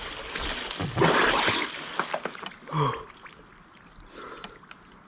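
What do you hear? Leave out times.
Icy water sloshing and splashing in a tub as a person sinks into it up to the neck.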